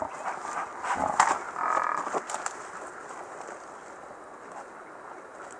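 Deer scuffling while they rear up and flail at each other with their front hooves: rustling and knocks, busiest in the first half, over the steady hiss of a trail camera's microphone.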